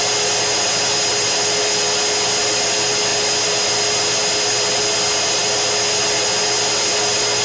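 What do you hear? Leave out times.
K-40 laser cutter's fans and air-assist pump running with a loud, steady whir and a thin high whine.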